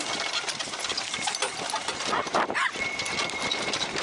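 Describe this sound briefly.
Wind buffeting the microphone of a golf cart moving fast over a rough field, with frequent rattles and knocks from the cart.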